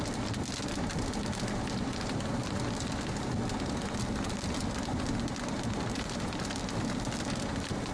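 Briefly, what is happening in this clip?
Rain hitting the windshield and roof of a moving car, heard from inside the cabin: many small drop ticks over a steady low rumble of tyres on wet pavement.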